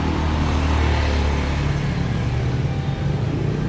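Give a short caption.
Street traffic: the engines of cars and motor scooters on the road alongside, a steady low hum that swells and eases as vehicles go by.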